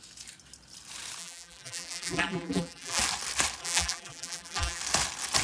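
Packaging being handled and crinkled, quiet at first and then rustling irregularly from about two seconds in, with a few soft thumps.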